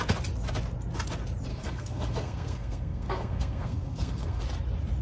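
Horse's hooves thudding and scuffing in loose sand as it walks in a circle on a lead rope: scattered soft strikes over a steady low rumble.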